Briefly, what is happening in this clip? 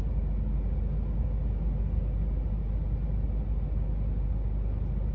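Steady engine and road drone heard inside a moving vehicle at cruising speed.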